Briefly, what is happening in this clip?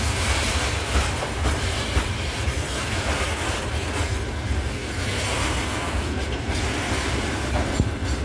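Freight train of open gondola wagons rolling past at close range: steady wheel-on-rail noise with repeated clacks as the wheelsets cross rail joints.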